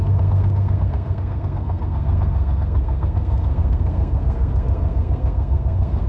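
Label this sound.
bus engine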